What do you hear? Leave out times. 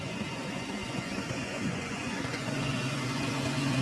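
Kubota crawler rice combine harvester running, a steady engine and machinery hum that grows louder as the machine comes closer.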